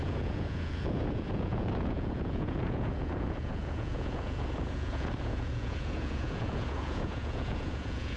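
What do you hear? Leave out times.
BMW F850GS Adventure's parallel-twin engine running at a steady cruise, a low drone under wind noise buffeting the microphone.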